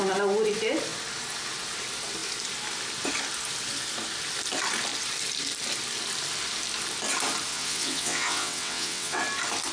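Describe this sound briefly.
Pieces of boiled amla (Indian gooseberry) sizzling steadily in hot oil in a pan, while a metal ladle stirs and scrapes the pan, with scattered sharp clicks.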